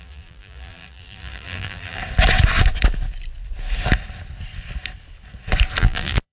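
Handling noise on a body-worn GoPro action camera: faint rubbing of clothing, then a loud burst of knocks and scrapes about two and a half seconds in, single knocks near four and five seconds, and a quick cluster of taps as a finger covers the camera. The sound cuts off abruptly.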